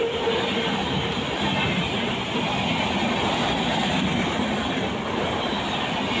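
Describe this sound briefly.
Express passenger train hauled by a WAP-7 electric locomotive passing at speed. It builds to a loud, steady rush of wheels on rail with rhythmic clickety-clack over the rail joints.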